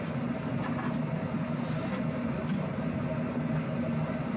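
Steady low hum of room background noise, with a few faint clicks and taps from an acoustic guitar being handled and turned over.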